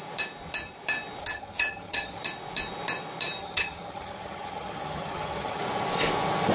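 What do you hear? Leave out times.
Blacksmith's hammer striking hot iron on an anvil, drawing out round stock to a square point for a nail.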